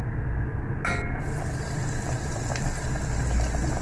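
A short metallic clink about a second in as a breaded cauliflower piece goes into hot oil in a stainless steel pot. The oil then keeps sizzling and bubbling around it.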